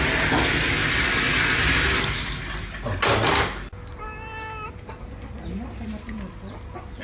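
A steady loud hiss from the pot of water heating on the stove, cutting off suddenly about three and a half seconds in. After it comes quieter yard ambience with a steady high insect drone and a short animal call.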